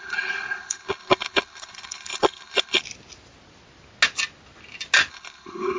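Small metallic clicks and light scraping of a brass lock cylinder being handled as its picked plug is pushed out of the housing with a plug follower, with a sharp click about four and a half seconds in, the loudest sound.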